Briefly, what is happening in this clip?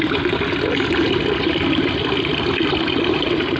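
Shallow, clear stream running over a stony bed: a steady trickling and babbling of water.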